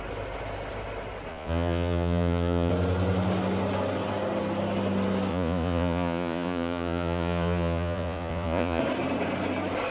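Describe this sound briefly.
Diesel engines of heavy farm machinery at work during a maize silage harvest, heard in several abrupt cuts.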